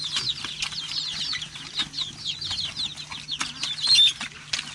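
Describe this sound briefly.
Chicks cheeping.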